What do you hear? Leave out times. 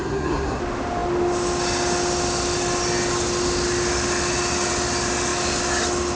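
Woodworking power tools cutting a pine 2x10 over a steady machine hum.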